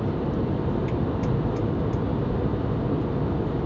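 Steady cabin noise of an airliner in flight, with a few faint light clicks over it.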